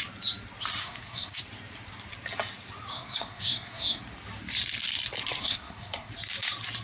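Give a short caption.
Dry, crisp grilled fish being torn and broken apart by hand over a pot, in irregular crackling, tearing bursts that come and go in clusters.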